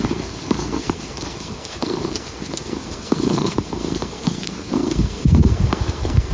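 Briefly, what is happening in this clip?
Domestic tabby cat purring contentedly while its head and ears are scratched.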